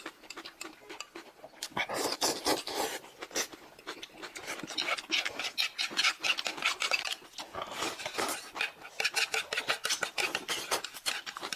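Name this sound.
eating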